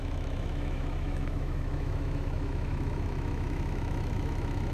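Isuzu NRR truck engine idling steadily, heard from inside the cab.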